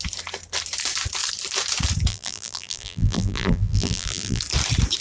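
Clear plastic MRE accessory packet being torn open and crinkled as it is handled, an irregular rustling with some dull low bumps.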